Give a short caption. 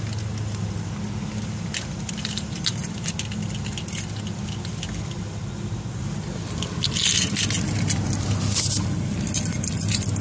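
Car keys jangling in several bursts while the car door is opened and someone gets out, over a steady low hum.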